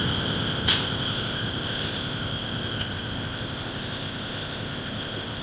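Woodland ambience: a steady high insect drone, with a few faint short high chirps over it and one sharp click about half a second in.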